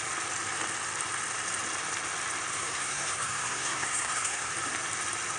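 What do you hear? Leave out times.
Chopped green beans, freshly washed and still wet, frying in olive oil with onions and tomatoes: a steady sizzle with an occasional light click.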